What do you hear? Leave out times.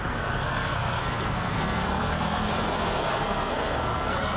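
Steady road traffic noise: a continuous low rumble of vehicle engines and tyres with no distinct single event.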